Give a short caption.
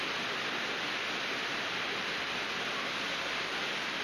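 Steady rushing water from aquarium filtration.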